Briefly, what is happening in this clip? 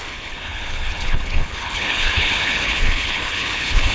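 Shallow surf washing over a sand beach.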